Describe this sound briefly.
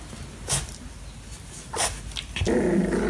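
Cocker spaniel puppies play-fighting, giving short, faint growls.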